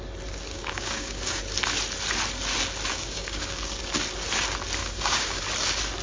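Gloved hands mixing a fermented tea-leaf salad with fried beans and peanuts on a banana leaf: thin plastic gloves crinkling and the crunchy ingredients rustling in repeated strokes.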